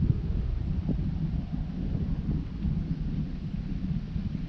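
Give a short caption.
Wind buffeting an action camera's microphone: an uneven, gusty low rumble over a steady fainter hiss.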